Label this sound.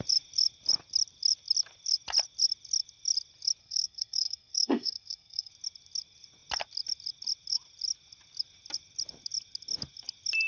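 cricket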